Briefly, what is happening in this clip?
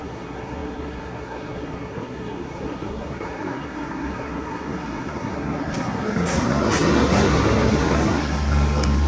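1996 Bard 3-ton wall-mounted heat pump running steadily in cooling mode, a steady whoosh from its outdoor fan over the hum of the compressor.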